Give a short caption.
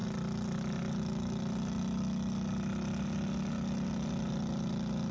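Can-Am Outlander 450 ATV's single-cylinder engine held at steady high revs as it churns stuck in deep mud.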